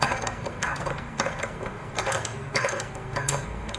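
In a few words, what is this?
hand tools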